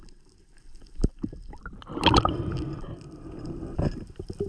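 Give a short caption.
Muffled underwater noise picked up by a diver's camera: uneven water rushing and rumbling, with scattered sharp clicks and knocks as a speared fish is brought in on the spear and handled, and several louder surges.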